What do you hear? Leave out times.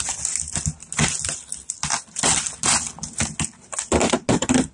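Packaging crinkling and rustling as slime-kit items are handled and taken out of their box: irregular crackles with a few short pauses.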